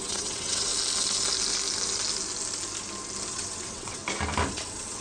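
Partridge breasts sizzling steadily skin side down in hot oil in a frying pan. A dull knock about four seconds in, a plate set down on the stainless steel worktop.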